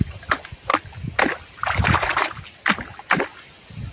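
A hand slapping and splashing the muddy water of a small swamp hole: a run of sharp splashes, about two a second, with a longer sloshing splash around two seconds in.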